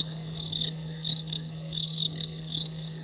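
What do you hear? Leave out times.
Frogs calling in chorus: short, high-pitched notes repeating in quick overlapping groups, over a steady low hum.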